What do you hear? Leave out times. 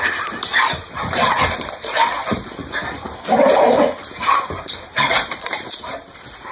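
A pit bull–Labrador mix dog playing with a red rubber Kong toy: frequent knocks and scuffles of the toy and paws on the floor.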